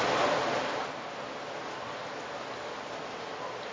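Steady hiss-like room noise, dropping to a quieter level about a second in.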